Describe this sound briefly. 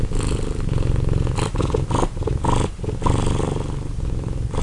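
Domestic cat purring continuously.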